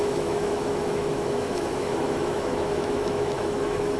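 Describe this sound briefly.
Kone traction elevator heard from inside the car.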